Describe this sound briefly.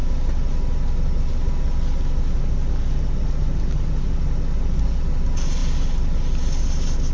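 Car engine idling, heard from inside the parked car as a steady low rumble with a faint steady hum.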